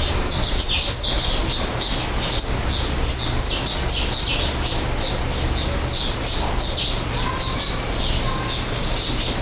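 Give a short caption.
Saffron finches (canário-da-terra), a female feeding her chicks, chirping in a cage: a dense, unbroken run of short high chirps.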